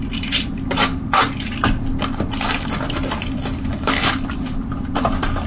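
Foil wrapper of a trading-card pack crinkling and tearing as it is handled and opened by hand, in a quick, irregular run of crackles.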